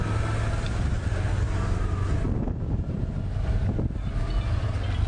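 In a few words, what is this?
siren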